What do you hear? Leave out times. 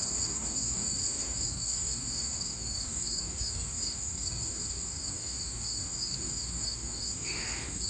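Background insect chorus, crickets.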